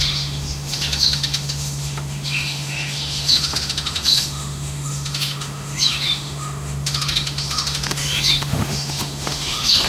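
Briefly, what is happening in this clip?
Red-rumped swallows chirping.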